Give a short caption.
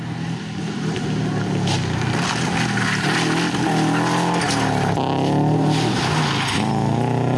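Subaru Impreza rally car's flat-four engine revving hard as it accelerates through the gears, its pitch climbing and dropping back at each gear change, with tyres skidding on the loose surface.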